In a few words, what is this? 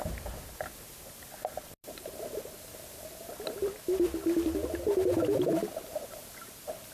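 water bubbles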